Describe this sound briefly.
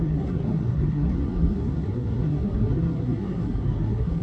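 Steady cabin noise of a jet airliner in cruise flight: a constant low rumble of engines and airflow heard through the cabin.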